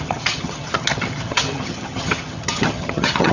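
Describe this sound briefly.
Scattered knocks, clicks and rustles from a phone being handled and carried, over a faint steady low hum.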